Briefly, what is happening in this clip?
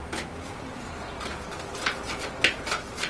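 A deck of tarot cards being shuffled by hand in an overhand shuffle: a run of quiet, irregular clicks as packets of cards drop from one hand onto the other.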